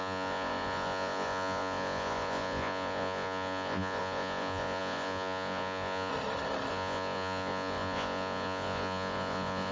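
Radio-controlled scale truck driving slowly over gravel: a steady mechanical hum from its drive, with an occasional light knock.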